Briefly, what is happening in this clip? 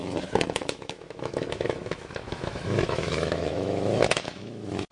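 Subaru Impreza rally car's flat-four engine at full throttle, its note rising as the car approaches and slides past on loose gravel.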